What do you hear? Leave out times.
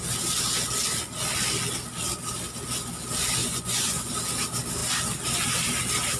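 Hands stuffing chopped tomato, onion and ginger into a raw squid body: soft, irregular rustling and scraping of the wet filling being handled and pushed in, over a faint steady hum.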